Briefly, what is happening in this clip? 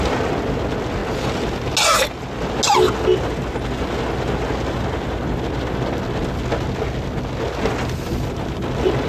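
Cabin noise of a Maruti Suzuki Baleno driving on a wet road in rain: a steady low rumble of engine and tyres on the wet surface.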